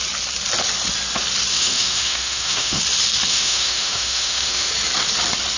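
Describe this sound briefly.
Steaks sizzling on aluminium foil over a gas grill, with a steady high hiss. Sharp clicks come now and then as metal tongs and a fork turn the meat.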